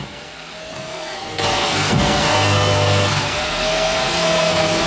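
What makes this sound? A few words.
angle grinder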